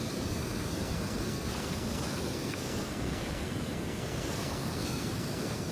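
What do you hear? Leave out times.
Wind buffeting the action camera's microphone, with a steady rumble, over river water washing against a rocky bank.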